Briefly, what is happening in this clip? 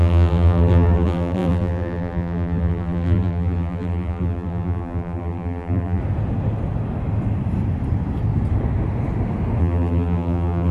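Double-stack intermodal freight train rolling past at low speed, just getting under way after a stop: a steady rumble of well-car wheels on the rails.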